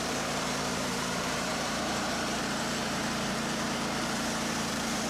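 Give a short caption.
Timberking 1600 portable band sawmill running steadily, its engine under load as the band blade saws through an oak log.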